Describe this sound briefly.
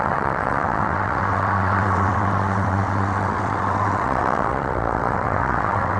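Steady outdoor roar of distant engine noise.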